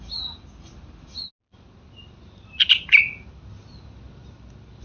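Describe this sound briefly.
Yellow-vented bulbul (trucukan) calling.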